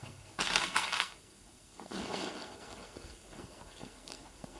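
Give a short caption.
Stiff fabric panels of a backpack being handled and clipped together, rustling and crinkling in several short bursts, with small clicks in between.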